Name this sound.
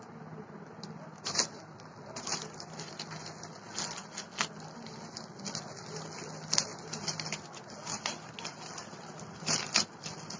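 plastic packaging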